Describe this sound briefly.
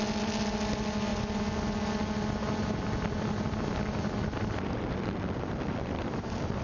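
Quadcopter drone's motors and propellers buzzing steadily, with a constant hiss of rushing air.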